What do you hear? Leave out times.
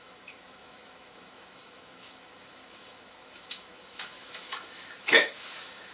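A wine taster slurping air through a mouthful of white wine to aerate it.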